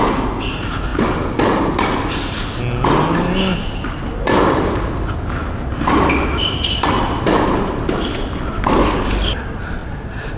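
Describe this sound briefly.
Tennis balls hit back and forth with rackets in a volley rally.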